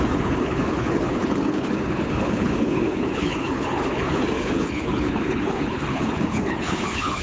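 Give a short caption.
Vintage diesel locomotive running and rolling slowly past close by: a steady engine rumble mixed with wheel and rail noise.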